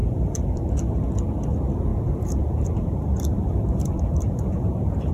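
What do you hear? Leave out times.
Outdoor background noise: a steady low rumble with faint, sharp clicks scattered irregularly through it.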